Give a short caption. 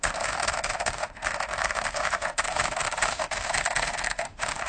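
Typing on a vintage beige full-size mechanical keyboard with clicky switches: fast runs of sharp key clicks broken by short pauses.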